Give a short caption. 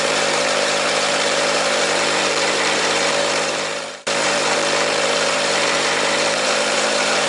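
A steady engine-like drone running evenly.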